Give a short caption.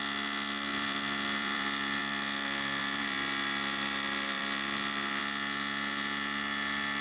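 Small boat's outboard motor running steadily at speed, its pitch unchanging throughout.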